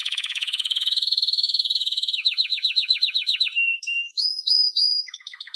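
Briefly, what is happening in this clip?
Male canary singing long phrases of high-pitched, rapid trills and rolls, switching between different repeated notes.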